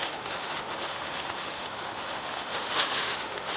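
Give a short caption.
A cleaver slicing meat away from the crisp skin and bones of a roast duck on a wooden chopping board, with the plastic gloves over the hands crinkling: a dense scratchy, crackly noise that swells and fades, with a few sharp clicks.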